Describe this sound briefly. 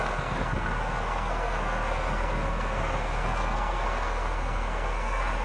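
Reversing alarm on a 1994 Peterbilt 375 dump truck beeping steadily and growing fainter as the truck backs away, over its running Cummins M11 diesel engine.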